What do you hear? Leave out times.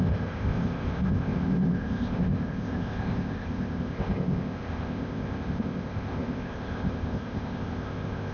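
Subway train car in motion.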